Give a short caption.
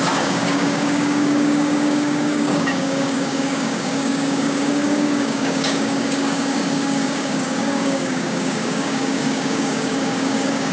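Cat 320C L hydraulic excavator running steadily while it digs, a constant engine drone with the noise of the hydraulics over it. A few sharp clanks cut through.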